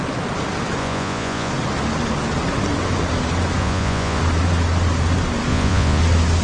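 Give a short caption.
A car driving through a fast-flowing mountain stream crossing: rushing, splashing water over the engine running under load.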